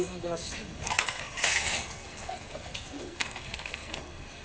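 Light metallic clinks and clattering of metal tools and small parts being handled, with a sharper clink near the end.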